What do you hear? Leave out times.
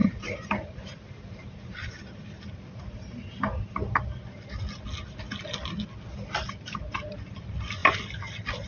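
Syrian hamsters scrabbling about in a plastic bowl.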